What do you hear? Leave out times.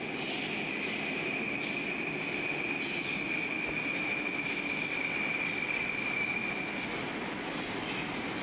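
A Moscow metro 81-765 train pulls into the station and brakes.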